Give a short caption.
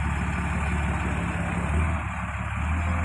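Heavy diesel semi-tractor truck.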